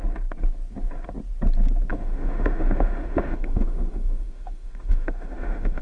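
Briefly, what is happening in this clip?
Underwater camera being lowered through lake water: a heavy low rumble of water and handling noise against the housing, with many clicks and knocks.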